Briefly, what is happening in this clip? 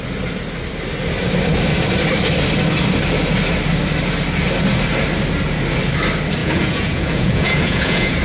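Excavator crushing a refrigerator with its claw. Engine running steadily under irregular crunching and scraping of sheet metal and knocks.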